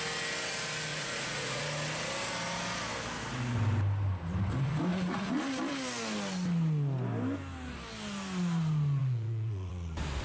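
A Volkswagen T4 van's engine running at a steady note for about four seconds. Then a Honda CRX del Sol's engine is revved up and down several times and pulls away, its pitch falling away near the end.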